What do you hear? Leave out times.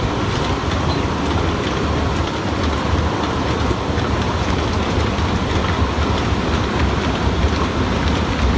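A long train of OO gauge model brake vans rolling along the layout track.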